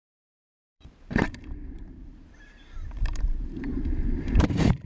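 Wind rushing and buffeting over the microphone of a camera riding a water bottle rocket in flight, with a sharp knock about one and a half seconds in and two more close together near the end. The sound drops out briefly at the start.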